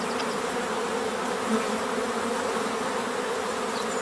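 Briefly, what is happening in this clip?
A steady, unchanging buzzing drone, insect-like in character, with a few brief ticks scattered through it.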